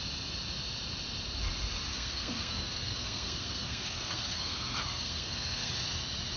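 Firework smoke bomb burning on pavement, pouring out smoke with a steady hiss that gets slightly stronger about one and a half seconds in.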